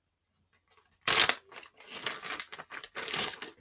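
Scratchy rubbing and crinkling close to the microphone as makeup is wiped off, in three bursts starting about a second in, the first the loudest.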